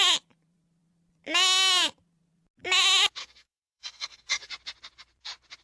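A young goat bleating three times, each call short and quavering, about a second and a half apart. Faint, short, high squeaks follow in the second half.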